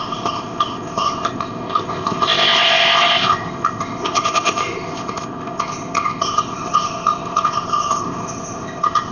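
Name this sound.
goat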